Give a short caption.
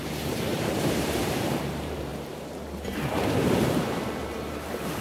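Ocean surf breaking and washing over a rock platform in slow surges, with gusty wind noise. A low steady drone sits underneath.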